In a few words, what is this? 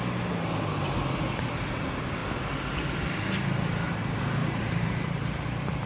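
car engine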